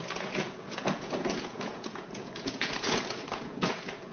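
Black plastic shipping bag crinkling and rustling in an uneven run of crackles as it is pulled open and cardboard product boxes are slid out of it.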